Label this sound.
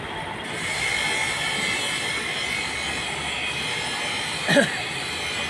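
machinery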